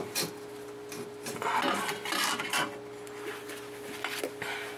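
Metal brake pad clip being worked into a rear brake caliper bracket by hand: scattered light clinks and scrapes of metal on metal, with a busier bout of scraping in the middle.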